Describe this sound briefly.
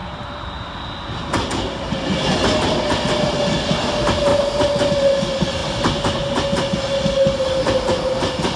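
An electric Class 390 Pendolino passing close by, its wheels clicking over rail joints.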